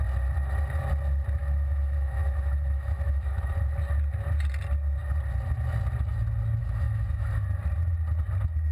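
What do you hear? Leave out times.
Side-by-side UTV engine running under way on a dirt trail, heard from inside the open cab. It is a steady low drone that rises and falls a little as the throttle changes.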